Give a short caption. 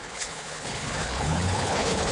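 Renault Duster crawling through a muddy puddle.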